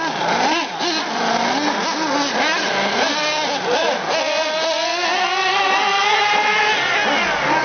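Small two-stroke nitro engines of 1/8-scale R/C off-road cars running on track, revving up and down over and over through the turns. In the second half there is one long rising rev as a car accelerates down a straight.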